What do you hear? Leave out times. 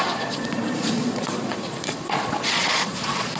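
Tennis rally on a hard court.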